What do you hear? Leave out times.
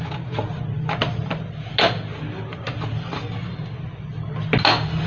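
Wooden rolling pin rolling dough out thin on a plastic cutting board, with a few sharp knocks as the pin or board is bumped, over a steady low hum.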